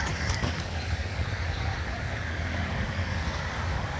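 Steady low vehicle rumble under a haze of wind noise, with a few sharp clicks in the first second.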